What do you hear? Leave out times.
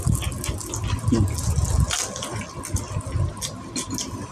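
Close-up mukbang eating sounds from nasi uduk eaten with a spoon and fork: wet chewing and mouth clicks, with scattered sharp taps of the cutlery on the plate.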